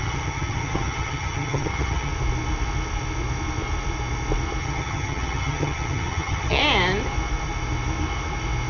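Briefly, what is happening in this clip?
Electric stand mixer motor running at a steady speed, its flat beater creaming butter and sugar in a stainless steel bowl.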